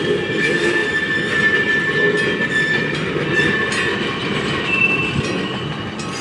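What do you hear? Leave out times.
Steel wheels of a slow-moving electric railcar and its trailing baggage car squealing on curved track.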